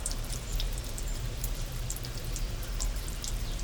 Irrigation channel in Taegol Valley
...sounds from throughout this long narrow valley reach the mics placed in a concrete box irrigation channel...a coughing dog, rooster and wind through nearby fur trees...spacially interesting...